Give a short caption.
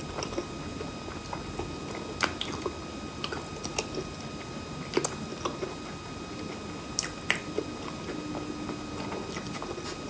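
Close-miked chewing of a large mouthful of cracker and banana, with irregular wet smacks, clicks and crunches, and a few short low hums.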